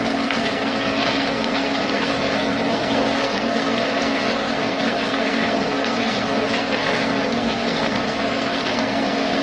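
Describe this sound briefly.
Kale sizzling as it wilts in a frying pan, stirred with a silicone spoon, over a steady low hum.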